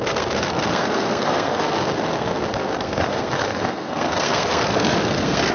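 Wind buffeting the microphone from a moving vehicle, over the vehicle's running and road noise; a steady, loud rush.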